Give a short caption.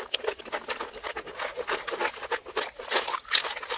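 Close-miked chewing and crunching of breaded fried mozzarella cheese balls in cheese sauce, played in reverse. It is a dense run of crackles and clicks.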